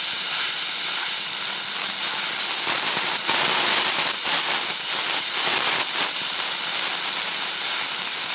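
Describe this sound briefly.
Arccaptain Cut 50 plasma cutter cutting 3/4-inch steel at 50 A and 60 psi: a steady hiss of the arc and air jet.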